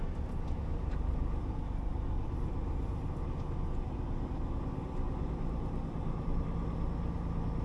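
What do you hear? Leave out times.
Truck's diesel engine running steadily with a low drone while driving.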